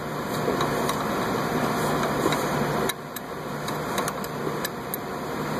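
Light, scattered metallic ticks of a line wrench working the brake line flare nut on a front brake caliper, over a steady hum and hiss that drops away about halfway through.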